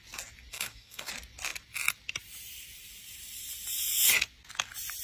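Glued sneaker layers crackling with sharp little clicks as gloved hands pull the sole and upper apart. Then a utility knife blade slices through the foam cushion with a hiss that grows louder over about two seconds and stops suddenly, and a shorter cut comes near the end.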